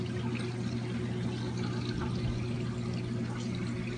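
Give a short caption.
Steady hum of reef aquarium equipment with water circulating in the tank, unchanging throughout.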